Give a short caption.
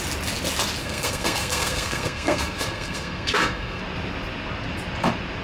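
Hands handling trading-card packs and cards at a table: a few scattered light clicks and rustles over low room hiss.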